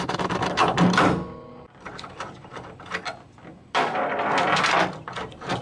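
Socket ratchet clicking rapidly for about a second and a half as it spins a nut off a Jeep TJ hood-support rod. After that come metal clanks and rattles with some ringing, loudest about three and a half seconds in, as the wrench is set down on the steel hood and the rod is worked loose.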